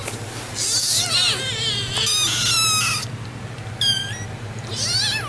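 Kitten meowing, four high-pitched, wavering meows a second or so apart.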